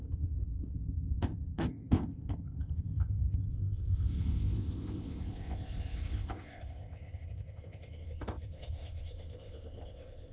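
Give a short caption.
An off-road 4x4's engine running steadily as it drives along a gravel track.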